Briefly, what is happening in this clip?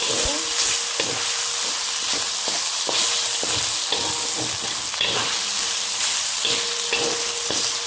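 Sliced beef, garlic and ginger sizzling steadily in hot oil in a wok, while a wooden spatula stirs them, scraping and knocking against the pan at irregular intervals.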